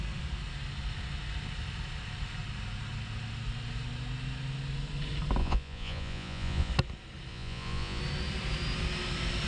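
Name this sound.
motorcycle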